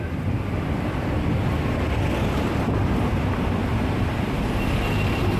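Wind buffeting the microphone over the steady low rumble of a moving open-sided tuk-tuk's engine and tyres on the road.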